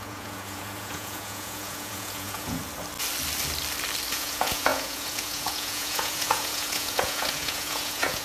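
Sliced ginger frying in oil in a hot nonstick wok, being fried until fragrant: a soft hiss that builds, then loud sizzling from about three seconds in. A wooden spatula clicks against the pan as the ginger is stirred.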